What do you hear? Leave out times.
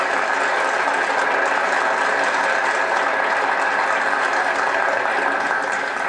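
Theatre audience applauding, reproduced from an LP on a Rigonda radiogram.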